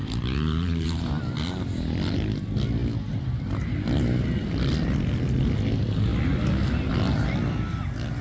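Several motocross bikes racing, their engines revving with the pitch repeatedly rising and falling as the riders accelerate and back off over the track.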